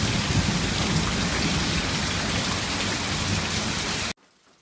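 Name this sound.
rain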